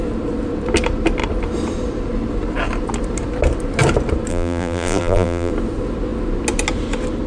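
Scattered light metal clicks and knocks as the steel case and keyboard of a 1917 Monroe Model F mechanical calculator are handled and worked with a screwdriver. The loudest knock comes about three and a half seconds in, another pair about a second and a half later. A faint steady hum sits underneath.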